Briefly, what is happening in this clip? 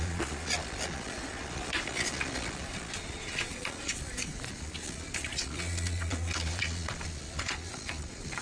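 Scattered sharp clicks and light knocks of plastic and metal parts being handled in an opened impact printer as its drive belt and gears are fitted.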